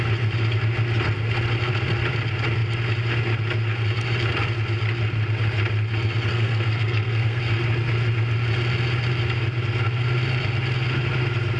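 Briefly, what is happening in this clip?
Big-block V8 engine of a dirt modified race car running under load, heard from inside the cockpit. The engine note holds steady and shifts up and down a little in pitch as the throttle changes, over a constant rush of wind and track noise.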